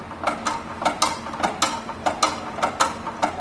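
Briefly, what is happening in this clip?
Pump lever of a manual hydraulic paper reel lifter being worked up and down.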